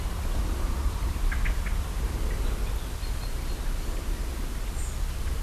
nachtmanderscheid, valley
Evening in the forest valley. The sound of birds mild wind and a small stream nearby.
Nachtmanderscheid, Tal
Abends im Waldtal. Das Geräusch von Vögeln, sanftem Wind und einem kleinen Bach in der Nähe.
Nachtmanderscheid, vallée
Le soir, dans la forêt de la vallée. Le chant des oiseaux, un doux vent et un petit ruisseau proche.